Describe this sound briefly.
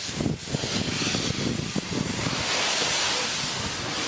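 Narrow-gauge steam locomotive pulling a train away, a loud steady hiss of escaping steam throughout.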